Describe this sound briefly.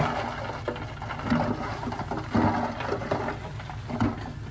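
Komatsu D51PX bulldozer at work.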